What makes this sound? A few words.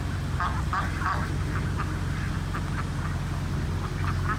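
duck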